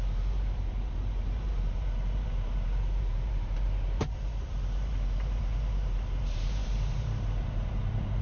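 Straight-piped Peterbilt 389 semi truck's diesel engine idling steadily. There is one sharp click about four seconds in and a hiss from about six seconds in.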